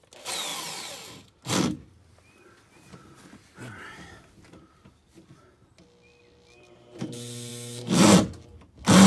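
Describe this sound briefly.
Ryobi power drill with a socket adapter spinning a scissor jack's screw to raise the car, run in a string of short bursts with pauses between them.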